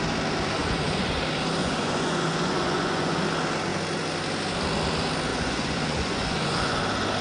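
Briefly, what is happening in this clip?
Turbocharged Farmtrac 45 diesel tractor engine running steadily under load, pulling a 13-tine cultivator in fourth low gear.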